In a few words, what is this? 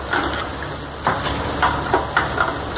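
hand tool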